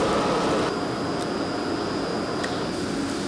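Steady roar of gas wok burners on a commercial kitchen range, dropping a little in level about half a second in, with a few faint clicks.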